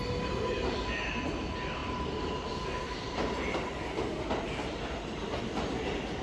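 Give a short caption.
New York City subway train, an R142, pulling into the station and slowing to a stop along the platform.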